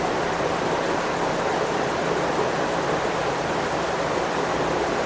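Steady rushing air noise with a faint low hum, unchanging throughout.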